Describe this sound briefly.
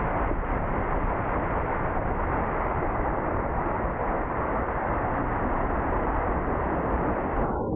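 Waterfall pouring onto rocks: a steady, full rush of falling and splashing water.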